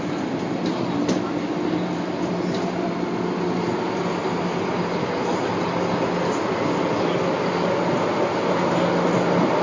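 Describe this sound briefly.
Inside a Metro Cammell M-Train on the MTR Island Line.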